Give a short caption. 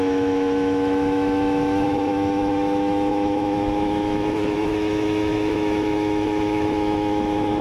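Simson moped's big-bore two-stroke single-cylinder engine under way.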